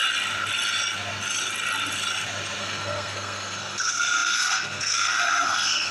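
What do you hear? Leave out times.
Wood lathe running with a turning chisel cutting the spinning wooden blank: a scraping cut that comes and goes in passes over the lathe's steady hum.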